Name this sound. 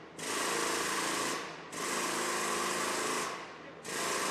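hydraulic pump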